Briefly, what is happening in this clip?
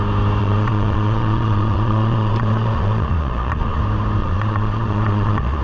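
Honda CB1000R inline-four engine running under way, heard from on board the moving motorcycle. Its note holds fairly steady and changes pitch several times.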